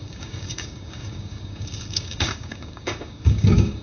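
Green sweet-corn husks rustling and crackling as the ear is pulled free of them, with scattered sharp crackles. A louder low thump comes near the end.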